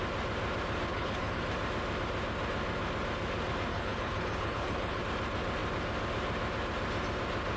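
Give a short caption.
Ship's engine room machinery, with the diesel generator engines running: a loud, steady drone made of many layered hums.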